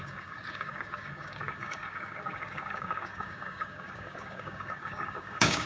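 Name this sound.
simmering soup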